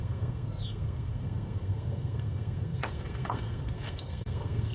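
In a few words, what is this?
chicken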